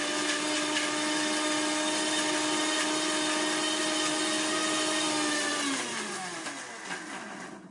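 Electric mixer grinder running at a steady high pitch, grinding chopped apple and pitted dates in its steel jar with no milk added yet. About five seconds in it is switched off and the motor winds down with a falling whine.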